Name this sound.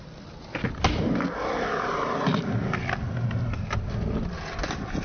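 skateboard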